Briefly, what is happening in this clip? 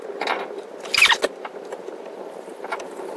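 A small handheld electric power tool running in short bursts with a steady whine, spinning up and winding down each time.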